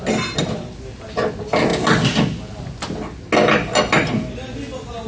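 Hand tool working the edge of a sheet-steel Toyota Camry door skin: several short bouts of metal scraping and clanking, the loudest about one and a half and three and a half seconds in.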